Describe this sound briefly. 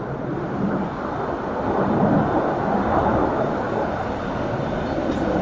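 Jet noise from the JF-17 Thunder's single Klimov RD-93 afterburning turbofan as the fighter flies display manoeuvres.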